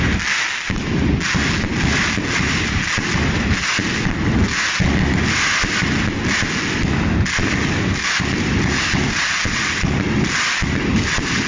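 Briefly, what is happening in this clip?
A street batteria of firecrackers going off in a continuous, rapid string of loud bangs.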